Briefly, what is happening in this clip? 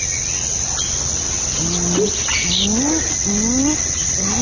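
Rainforest ambience: a steady high-pitched drone of insects.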